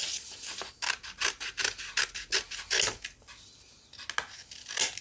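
Scissors snipping through folded cardstock (cartulina) in a run of short cuts to shape a curve. There is a brief pause a little past the middle, and two sharper snips come about three and five seconds in.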